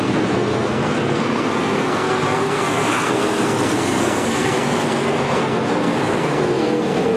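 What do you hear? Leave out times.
A field of B-Modified dirt track race cars running hard at racing speed, their V8 engines overlapping in a loud, continuous din, with many engine notes rising and falling in pitch as the cars accelerate and lift.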